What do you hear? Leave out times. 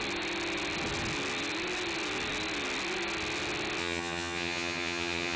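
Eachine H8C mini quadcopter's four small motors and propellers whirring in flight, heard close up through its onboard camera.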